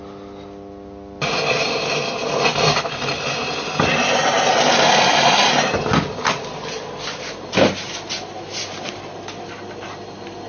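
Plastic detergent dispenser drawer of an AEG front-loading washing machine being handled: a stretch of rubbing and scraping, then three sharp knocks between about six and seven and a half seconds in.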